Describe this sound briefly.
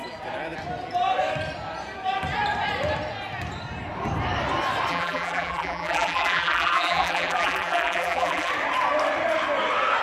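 A basketball bouncing on a hardwood gym floor, with crowd chatter and shouting filling a large school gymnasium.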